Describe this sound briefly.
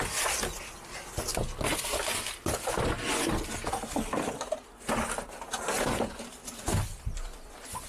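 Irregular rustling, scraping and short knocks of a folding solar panel bag being unpacked and handled.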